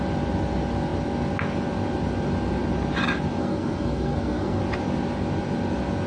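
Kitchen knife cutting a block of cheese on a wooden chopping board: a few faint, brief clicks of the blade against the board and a short scraping rustle about two and a half seconds in, over a steady background hum.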